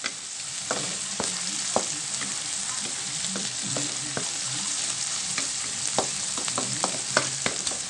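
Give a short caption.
Shrimp, garlic, onion and ginger sizzling in hot oil in a wok as they are sautéed, with a spatula stirring and scraping.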